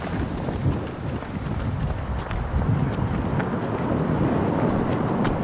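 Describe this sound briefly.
Footsteps of people running on pavement, a busy run of footfalls, with wind rumbling on the microphone.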